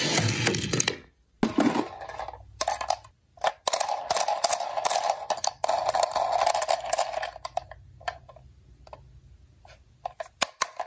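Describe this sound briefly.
Toy ambulances being handled over a cardboard box: bursts of scraping and rustling, with scattered clicks and knocks of plastic and metal.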